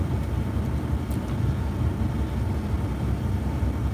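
Steady low rumble of a vehicle's engine idling, heard from inside the cabin.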